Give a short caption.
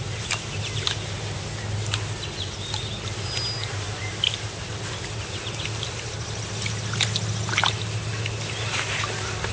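Channel catfish feeding at the pond surface: scattered small splashes and slurps as they take floating feed, over a steady low hum.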